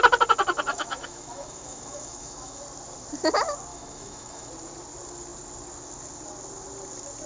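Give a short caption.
Steady high buzz of insects.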